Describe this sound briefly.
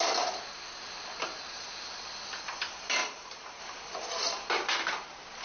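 Metal cooking pans knocked and set down on the steel grates of a gas hob.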